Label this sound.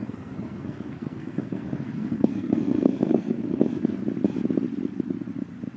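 rocket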